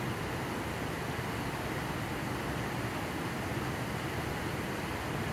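Whitewater of the Potomac River's Great Falls rushing over rock, a steady unbroken roar of water.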